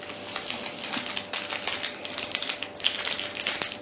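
Plastic and paper sachets crinkling and rustling in the hands, a quick irregular run of small clicks and crackles. The sachets are a guide-sticker sheet and an alcohol prep pad packet.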